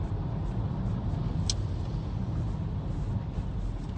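Steady low rumble of a running car heard from inside the cabin, with one brief faint tick about one and a half seconds in.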